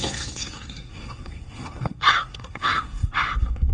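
A crow cawing three times, each call about half a second after the last, in the second half. Before that, a loud sudden crash-like burst fades away in the first half second.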